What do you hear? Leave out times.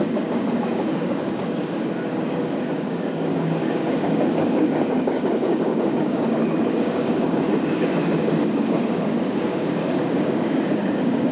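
Freight train cars rolling steadily past, a continuous rumble of steel wheels on rail with clickety-clack from the wheels crossing rail joints.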